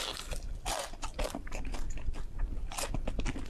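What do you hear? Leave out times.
A person eating close to the microphone: repeated crunchy bites and wet chewing of a fried stuffed bun and wide noodles in chili broth, an irregular run of mouth sounds with no pauses.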